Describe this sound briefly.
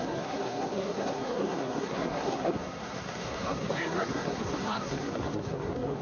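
Engine and road noise of an open-sided, canopied passenger vehicle heard from the passenger seat while it drives along a concrete road.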